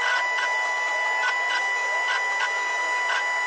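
Arc welding on the car body's sheet steel: an irregular crackle and sputter of the arc, several pops a second, with a steady high tone underneath.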